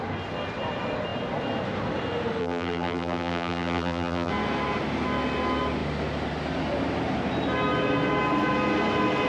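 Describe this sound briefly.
Steady road traffic noise from passing motor vehicles.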